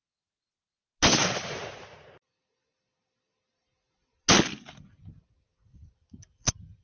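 .308 Winchester rifle firing: a sharp shot about a second in that dies away over about a second, a second shot about four and a half seconds in, then lighter clicks and another sharp crack near the end.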